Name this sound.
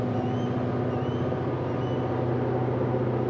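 freight train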